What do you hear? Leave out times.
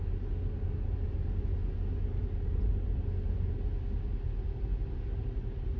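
Steady low rumble of a Mercedes-Benz car driving on a rain-wet road, heard from inside the cabin: road and tyre noise with a faint steady hum.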